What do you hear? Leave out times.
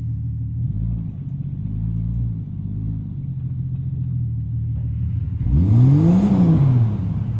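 Vehicle engines running low during a stuck-vehicle recovery pull.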